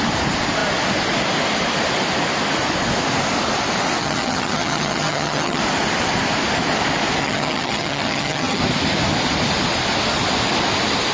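Muddy flash-flood water rushing steadily past in a broad torrent.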